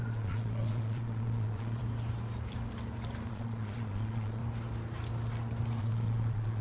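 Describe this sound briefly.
A steady low hum of unknown source throughout, with faint, irregular crunching of footsteps on dry fallen leaves.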